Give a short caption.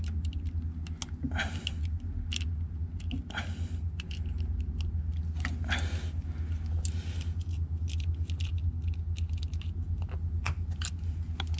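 Hands handling a braided wiring harness and plastic electrical connectors.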